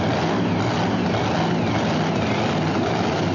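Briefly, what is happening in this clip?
Supercharged Pro Mod drag car engine running loudly.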